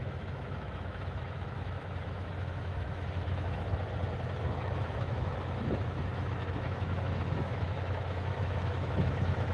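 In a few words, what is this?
truck engine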